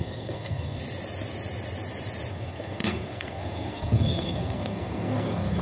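Onions, green chillies and ginger-garlic paste sizzling in hot oil in the pot of an electric kettle, a steady hiss, with one sharp click about three seconds in.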